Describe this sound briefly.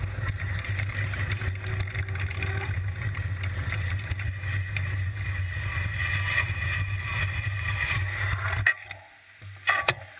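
Wind rushing over the camera microphone and tyres hissing on wet asphalt as a tricycle rolls fast downhill.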